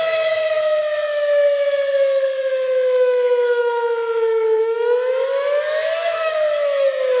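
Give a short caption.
Whelen Vortex R4 rotating outdoor warning siren sounding its attack signal. The pitch rises quickly.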